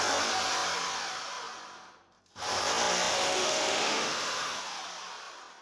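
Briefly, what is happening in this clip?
Corded electric drill boring into the ceiling for the fixing screws of a light-bulb holder.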